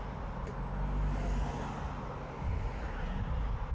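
Road traffic: cars driving past on the road, a steady tyre and engine rumble that swells as one car goes by about a second in.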